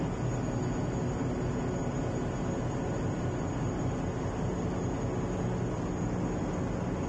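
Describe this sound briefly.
Tug boat's engines and machinery running with a steady low drone, with a faint high whine above it.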